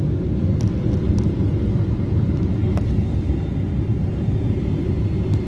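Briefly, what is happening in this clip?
Cabin noise of a Boeing 777-300ER rolling along the taxiway after landing: a steady low rumble from the wheels on the pavement and the GE90-115B engines at idle.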